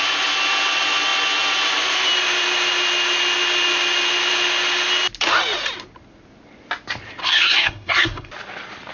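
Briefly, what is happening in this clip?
Cordless Milwaukee drill running steadily at constant speed, turning a lapping tool against the face of an AR-15 upper receiver coated in 600-grit lapping compound.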